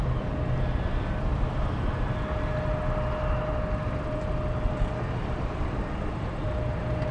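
Distant twin jet engines of a Boeing 777-200 on final approach: a steady low rumble with a thin steady whine that comes and goes. A single click near the end.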